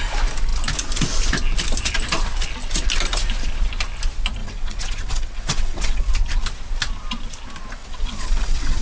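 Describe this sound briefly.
Working deck of a cod jig boat: a steady low engine rumble under irregular sharp clicks and knocks from the jigging gear and fish on the aluminium deck.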